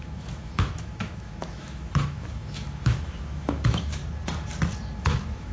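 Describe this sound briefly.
Soccer ball being kicked and bouncing on concrete.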